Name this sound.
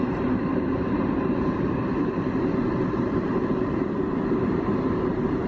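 freight train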